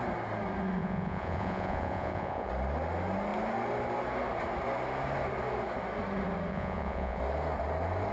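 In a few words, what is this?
car engine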